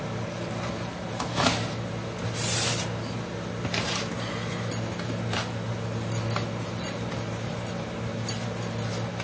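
Hands shaping a ball of soft paratha dough and dusting it in dry flour, making soft rustles, scuffs and a few light taps over a steady low hum.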